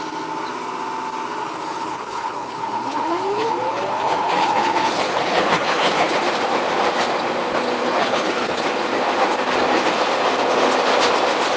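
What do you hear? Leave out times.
Electric commuter train, a Jomo Electric Railway 700 series, pulling away.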